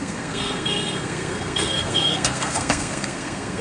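Fafda frying in a kadhai of hot oil, a steady sizzle, with two pairs of short high-pitched beeps about one and two seconds in and a few sharp clinks a little later.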